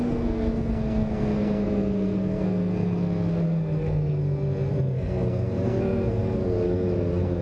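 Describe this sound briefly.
Ski-Doo snowmobile engine running as the sled travels.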